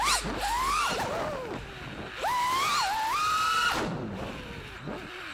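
FPV freestyle quadcopter's brushless motors whining, their pitch swooping up and down sharply with each throttle punch and drop. It holds a high whine from about two and a half to three and a half seconds in, then falls off steeply.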